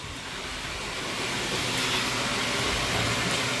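Steady air noise from a running fan, an even hiss with a low hum, growing gradually louder over the few seconds.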